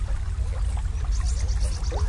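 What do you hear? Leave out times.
A small river's water trickling and gurgling past reeds over a steady low rumble.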